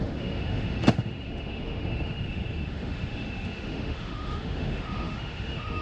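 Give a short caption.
Steady outdoor airfield background with wind on the microphone.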